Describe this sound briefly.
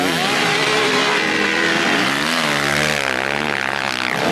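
Several motocross bike engines revving hard as the bikes ride through a corner one after another. Their pitch rises and falls with each twist of the throttle and each gear change.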